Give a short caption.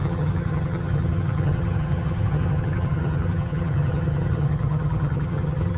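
Motorcycle engine running steadily, heard from the bike as it rides along at low speed.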